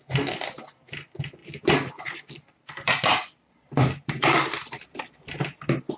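Cardboard hockey card box being handled and tipped, its packaging giving irregular rustling scrapes and light taps as the stuck contents are worked loose.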